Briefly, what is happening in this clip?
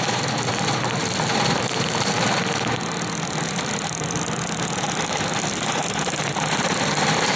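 Vehicle engine and road noise heard from inside the cab in slow traffic.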